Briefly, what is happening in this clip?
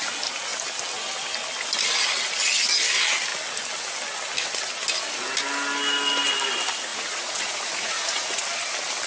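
Breaded fish chops deep-frying in a kadai of hot oil, a steady sizzle.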